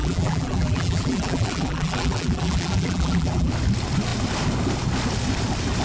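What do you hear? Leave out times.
Wind buffeting the microphone and sea water rushing along a fishing boat's hull, over the low steady hum of the boat's engine.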